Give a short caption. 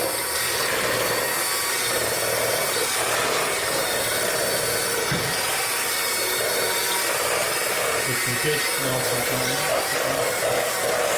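Electric hand mixer running steadily, its twin beaters whisking a butter, cream cheese and icing sugar filling in a stainless steel bowl until it turns fluffy.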